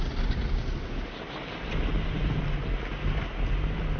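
A motor vehicle running: a steady low engine hum over a heavy rumble and a wash of road or wind noise, dipping a little about a second in.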